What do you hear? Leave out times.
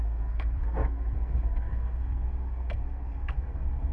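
Car cabin on a rough dirt track: the engine runs with a steady low drone, and short knocks and rattles come from the body and suspension over the bumps.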